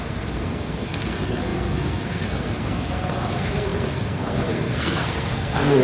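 Shop interior ambience: a steady low hum with faint, indistinct voices in the background, and a brief hiss near the end.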